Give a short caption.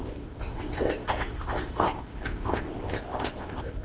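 Wood-shaving bedding rustling and crackling in short, irregular bursts as young puppies crawl through it.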